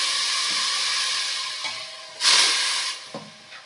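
Hissing from a pot of boiling water as powdered sugar is poured in. The hiss is steady, then surges louder about two and a half seconds in before dying down.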